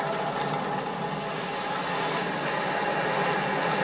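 Steady traffic sound of pickup trucks and cars driving past with their engines running, growing slightly louder toward the end, heard through a television's speaker.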